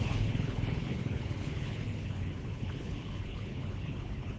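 City street traffic: a steady rumble of passing cars and motorbikes. It drops out for a moment near the end.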